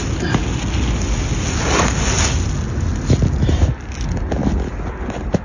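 Black plastic garbage bag rustling and scraping as it is dragged and handled on a concrete floor, with a few short knocks in the second half.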